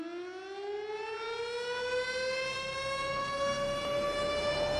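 Siren winding up: one long tone that rises slowly in pitch and levels off, then begins to fall near the end.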